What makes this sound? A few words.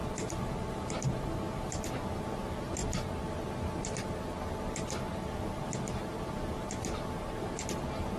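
computer clicks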